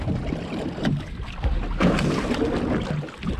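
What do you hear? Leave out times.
Wind buffeting an action camera's microphone, with knocks from handling, over open water on a boat.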